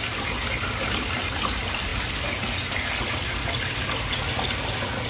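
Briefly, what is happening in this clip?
Water flowing steadily into a backyard swimming pool, a continuous trickling rush.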